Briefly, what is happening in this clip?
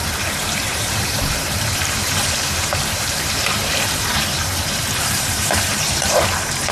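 Persian pan kebab patties of minced meat sizzling in hot oil in a metal frying pan over embers, with sharp clicks and pops scattered through the steady hiss.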